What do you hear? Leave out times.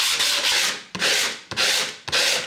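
A sanding block, sandpaper wrapped on a wooden block, scrubbing the dried white rabbit-skin-glue ground on a wooden tray smooth before painting.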